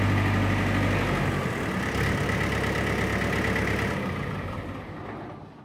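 Mahindra B-275 tractor's four-cylinder diesel engine idling. Its deep low note drops away about one and a half seconds in, and the rest of the running sound fades out over the last two seconds as the engine winds down to a stop.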